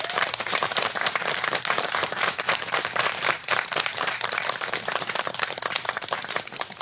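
Crowd of guests applauding: many hands clapping densely together, easing off slightly near the end.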